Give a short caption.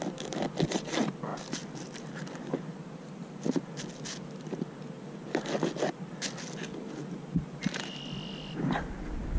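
A knife tapping and scraping against a plastic tray as fallfish is cut up for bait: a run of irregular sharp clicks and scrapes.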